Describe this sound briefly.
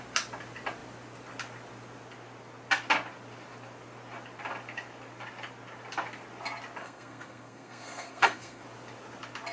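Scattered, irregular clicks and taps of screws and a screwdriver against the IMSAI 8080's sheet-metal chassis and front panel as the screws are worked to catch in captured nuts, over a faint low hum.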